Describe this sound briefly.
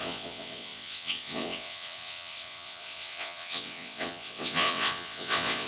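Raw potato and pumpkin pieces dropped into hot mustard oil in an aluminium kadai.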